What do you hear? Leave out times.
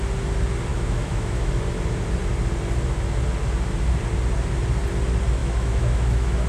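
Steady low mechanical hum and rumble with a constant humming tone, the kind of drone a room's running machinery makes.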